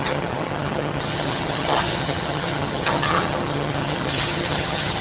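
Steak and swordfish sizzling on a hot gas-grill grate as they are moved across it with metal tongs. The hiss starts suddenly about half a second in, when the meat goes down on the hotter side, with a few clicks of the tongs on the grate.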